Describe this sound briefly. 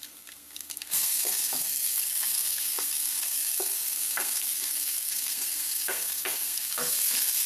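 Hot oil sizzling with tempering seeds in a clay pot.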